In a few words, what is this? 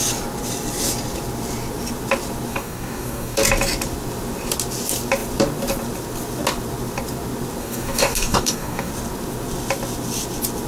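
paper packaging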